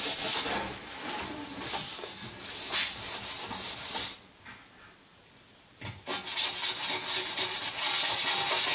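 A hand-held pad rubbed back and forth over an aluminium saw guide rail, scrubbing off leftover double-sided tape residue. The strokes pause briefly about halfway through, then come back quicker and louder near the end.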